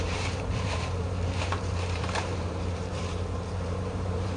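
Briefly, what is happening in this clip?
Steady low buzzing hum of a large honeybee swarm.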